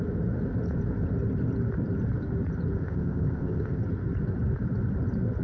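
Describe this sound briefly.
Low, steady jet rumble of a Qantas Airbus A380's four Rolls-Royce Trent 900-series engines passing overhead, with a faint steady tone in it that weakens as the aircraft moves away.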